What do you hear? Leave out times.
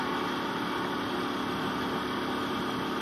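Motorcycle engine running at a steady cruise, a constant engine note over rushing road noise.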